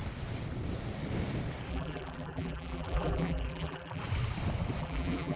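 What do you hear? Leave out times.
Wind buffeting the camera's microphone over the rush and splash of water as a kiteboard planes across choppy water.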